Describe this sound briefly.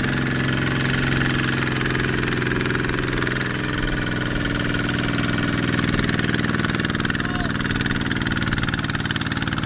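Two-wheel walking tractor's single-cylinder diesel engine running steadily while it pulls a loaded trailer through the field.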